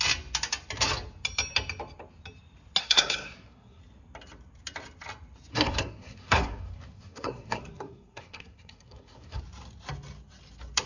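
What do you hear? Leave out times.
Parking brake shoes and springs of a 2015 Ram 1500's rear brake being worked with a hand tool: irregular clicks, knocks and scraping of metal parts, with a few sharper knocks as the tool catches and slips while prying the top return springs.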